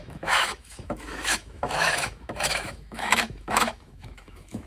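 Hand tool scraping along a wooden form board in repeated rough strokes, about two a second.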